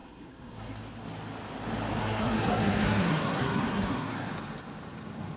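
A car driving past, its engine and tyre noise swelling to a peak about two and a half seconds in and then fading away.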